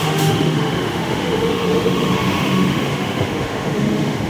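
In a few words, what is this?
electric train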